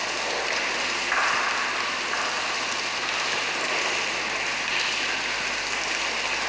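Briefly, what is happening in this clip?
Water dripping in a large cavern: many drips overlap into a steady wash of sound, with a few louder single drops standing out now and then.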